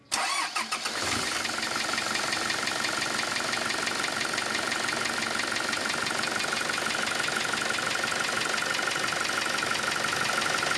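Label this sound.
diesel engine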